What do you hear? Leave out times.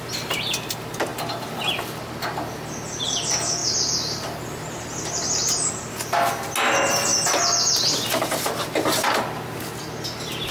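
Songbirds chirping and singing over a steady low hum.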